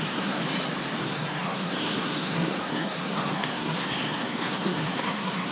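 A steady, high-pitched insect chorus, with a faint hiss underneath and one short click near the end.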